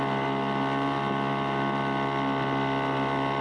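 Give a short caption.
Storm T3.5 outboard motor running at a steady speed, driving a small boat under way, with an even hum that does not change.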